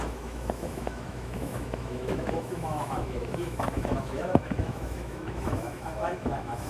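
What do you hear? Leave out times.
Indistinct background conversation between two people, with a few sharp knocks of footsteps on wooden deck planks and a steady low hum.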